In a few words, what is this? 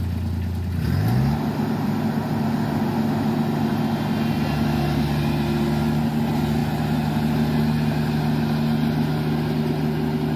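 combine harvester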